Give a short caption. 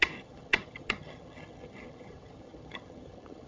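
Light, scattered clicks of small hard parts being handled: RC car screws and metal or carbon-fibre pieces picked up and set down on a cutting mat. About five or six separate clicks at irregular intervals.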